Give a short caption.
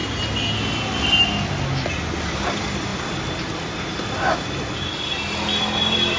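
Busy street traffic with vehicle horns honking several times over a steady rumble of engines and tyres, and some background voices.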